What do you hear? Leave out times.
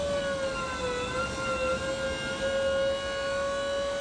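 Compact 14 scissor lift's hydraulic pump whining steadily as the platform rises.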